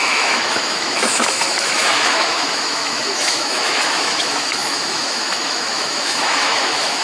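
Outdoor ambience of insects droning steadily at a high pitch, with a few faint clicks and a brief falling chirp; the sharpest click comes about a second in.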